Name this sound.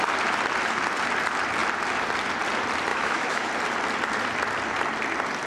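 applause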